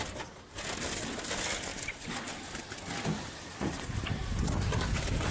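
Low cooing bird calls, with small caught birds fluttering and knocking against the wire mesh of trap cages in short rustles and clicks.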